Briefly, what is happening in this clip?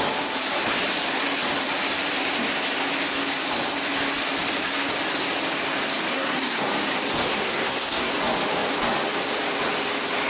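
UPVC pipe grinder, a 3-phase 20 HP plastic granulator, running and chewing up pipe pieces: a loud, unbroken din of cracking and rattling as the rotor shatters the plastic.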